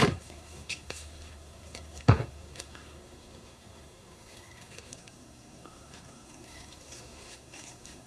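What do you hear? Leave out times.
Large scissors snipping through lace.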